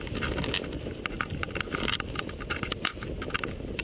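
Mountain bike clattering down a rough root-and-rock descent in fresh snow, with many sharp knocks and rattles over a constant low rumble of tyres and wind on the handlebar-mounted camera.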